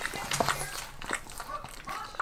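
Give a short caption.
Pug licking at a lemon wedge, its tongue and lips making irregular short clicks.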